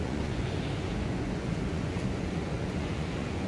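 Wind buffeting the microphone in a steady low rumble, over the rushing of a river.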